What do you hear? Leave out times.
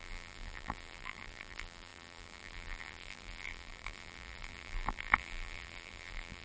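Mountain bike rolling over a bumpy dirt trail, picked up by a camera on the rider: a steady low rumble of wind and ground bumps.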